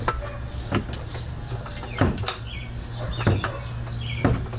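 Socket wrench tightening engine-mount bolts: sharp metallic clicks and knocks about once a second, over a steady low hum.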